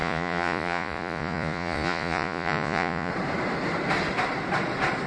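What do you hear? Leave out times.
A New York City Subway train of R62-series cars running through an underground station: the steady noise of steel wheels on rail, broken by repeated sharp clacks as the wheels cross rail joints.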